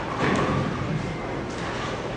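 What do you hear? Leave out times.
Bowling alley background noise.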